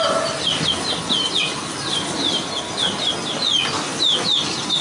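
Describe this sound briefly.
Chicks peeping.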